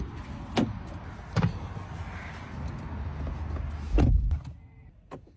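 Car door handle clicks and the driver's door of a Land Rover Defender 90 opening, then the door shut with a heavy thump about four seconds in. Near the end its 5.0-litre supercharged V8 starts and settles into a steady low idle.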